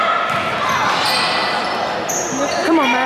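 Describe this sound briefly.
Gym crowd and players shouting during a basketball game, with a ball dribbling on the hardwood floor.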